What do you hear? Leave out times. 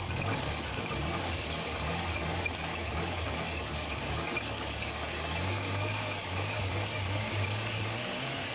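Car engine running with the wheel off, driving the bare brake disc at speed, under a steady hiss.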